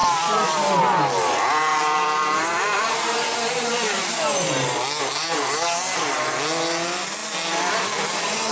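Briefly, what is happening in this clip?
Several electric 2WD remote-control buggies racing, their motors whining up and down in pitch as they speed up and slow down, over a steady hiss.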